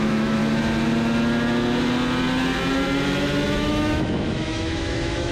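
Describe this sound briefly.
Two-stroke sport motorcycle engine with Martin Johnson expansion-chamber pipes, heard on board at race pace.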